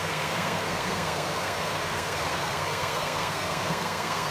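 Steady rushing noise of an indoor swimming pool's water circulation, with a low hum underneath.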